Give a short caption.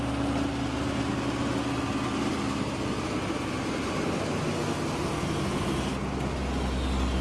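The asphalt paver's Cummins four-cylinder turbo diesel runs steadily.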